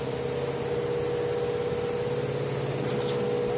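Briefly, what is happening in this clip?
Fishing boat's engine.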